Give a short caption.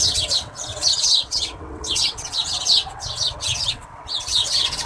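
Small birds chirping and tweeting in a rapid, continuous stream of high chirps.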